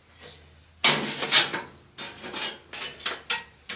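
Steel bandsaw blade being worked off its wheels and out through the table slot: irregular scraping and rattling of the blade against the saw's metal, starting about a second in, with a ringing metallic clang right at the end as the blade comes free.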